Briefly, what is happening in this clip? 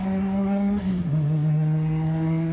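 Ford Laser KE TX3's turbocharged four-cylinder engine, heard from inside the cabin, pulling hard with the revs climbing.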